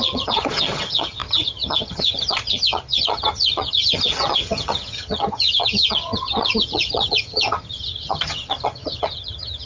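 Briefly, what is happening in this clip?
A brood of young chicks peeping without pause, many short, high, falling peeps overlapping, with a hen's lower clucks now and then.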